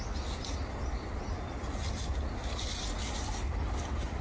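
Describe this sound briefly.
Scattered rustling and crackling in dry fallen leaves, in short irregular spurts over a steady low rumble.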